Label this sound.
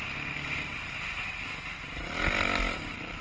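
dirt bike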